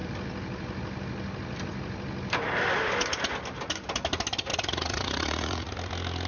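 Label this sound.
engine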